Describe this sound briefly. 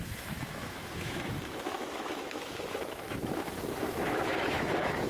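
Wind buffeting the microphone of a camera carried by a moving skier, over the hiss of skis sliding on groomed snow.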